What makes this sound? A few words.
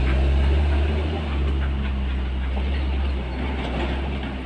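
truck engine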